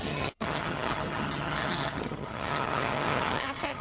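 Steady outdoor road-traffic noise from passing cars, after a brief dropout to silence about half a second in. A voice begins near the end.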